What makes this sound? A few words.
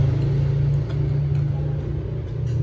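mechanical hum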